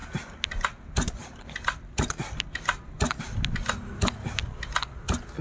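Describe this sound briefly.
STIHL 651 chainsaw, freshly fitted with a new cylinder and piston, being pull-started without catching.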